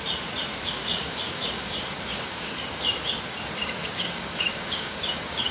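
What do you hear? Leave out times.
Small animal chirping steadily.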